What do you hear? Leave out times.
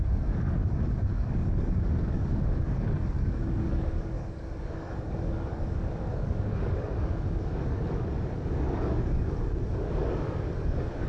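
Jet engines of a Boeing twin-engine airliner on final approach with gear down: a steady rumbling drone that grows fuller as the plane nears touchdown. Wind buffets the microphone, and a steady low hum sits underneath.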